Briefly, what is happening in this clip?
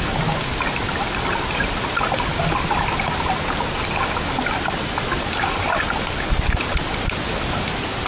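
Underwater sound picked up by a submerged camera over a coral reef: a steady hiss scattered with small clicks and crackles.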